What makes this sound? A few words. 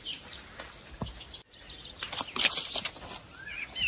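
birds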